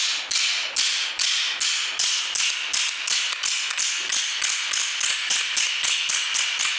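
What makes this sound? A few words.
ticking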